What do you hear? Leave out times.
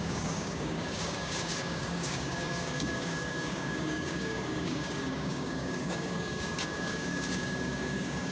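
Cabin noise inside a moving Volgabus 5270G2 city bus with a compressed-natural-gas Yuchai six-cylinder engine: a steady low rumble of engine and road.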